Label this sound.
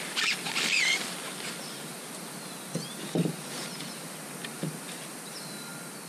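rod sock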